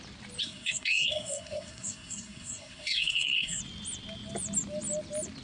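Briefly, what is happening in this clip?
Eurasian hoopoe calling its soft, low 'oop-oop-oop', short groups of three or four notes repeated all through.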